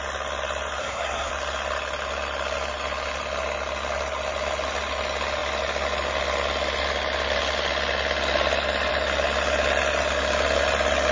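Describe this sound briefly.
Belarus MTZ 820.2 tractor's four-cylinder diesel engine running under load while pulling a reversible plough, growing louder as it comes closer.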